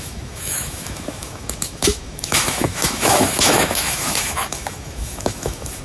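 A run of irregular light knocks and clicks, most of them between about one and a half and four and a half seconds in.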